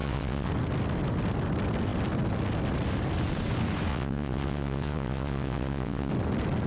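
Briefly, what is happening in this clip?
Loud, steady wind buffeting on the microphone of a motorcyclist's helmet camera at road speed, a dense low rushing noise that drowns out the engine.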